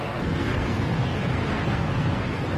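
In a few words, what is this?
ambience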